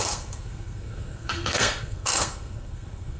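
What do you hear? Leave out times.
Handling noise from unpacking small diecast crane-model parts.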